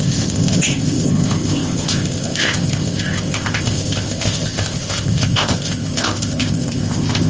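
Squid sizzling and crackling on a wire grill over glowing charcoal, with irregular sharp pops throughout and a steady low hum beneath.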